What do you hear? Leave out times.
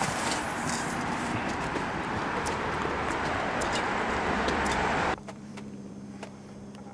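Aerosol spray-paint can hissing in on-and-off bursts over steady street traffic noise.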